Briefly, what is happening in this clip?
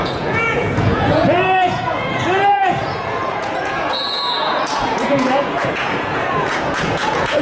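A basketball dribbled and bouncing on a hardwood gym floor during live play, with sneakers squeaking and spectators and players shouting, all echoing in the gym.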